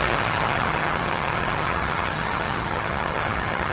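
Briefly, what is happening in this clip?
Mercedes-Benz NG truck hauling a loaded lowboy trailer past, its diesel engine running and the trailer rattling.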